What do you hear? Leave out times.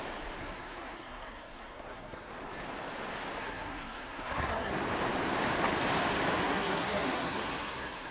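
Ocean surf: a steady wash of waves.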